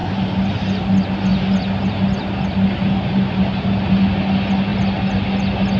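An engine running steadily with a low, slightly pulsing hum, while a bird repeats short, high, falling chirps several times a second.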